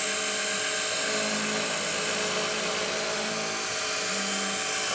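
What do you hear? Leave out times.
Small Syil X3 CNC mill's spindle running with a 6 mm end mill cutting metal during adaptive-clearing roughing, a steady whine and hiss of cutting and coolant.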